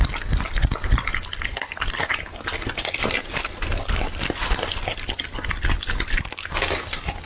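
A dog chewing and crunching food taken from the hand, in a dense, rapid run of crunches and clicks. The food is duck tongue.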